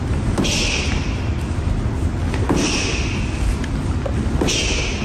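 Knee strikes landing on a handheld kick shield: three dull thuds about two seconds apart, each followed by a short hiss.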